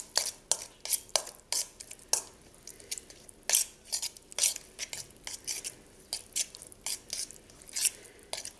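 A spoon scraping and clinking against a metal mixing bowl, irregular strokes about two to three a second, as a thick paste is stirred and mashed together.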